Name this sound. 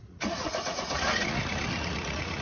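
backhoe engine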